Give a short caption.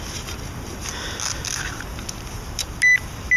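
Soil and leaf litter being scraped and dug with a hand tool, in irregular scrapes and knocks.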